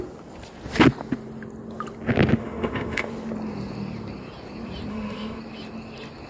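Ryobi HPX 1000 spinning reel being cranked to retrieve a lure, with a faint, even ticking about three times a second from the turning reel. A few sharp knocks of rod and reel handling come in the first two seconds.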